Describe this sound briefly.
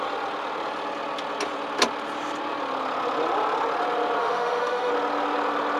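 Case 4240 tractor's diesel engine running steadily.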